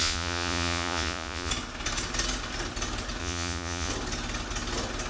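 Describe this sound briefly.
Ford Model T four-cylinder engine being started.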